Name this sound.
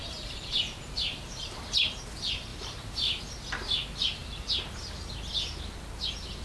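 songbird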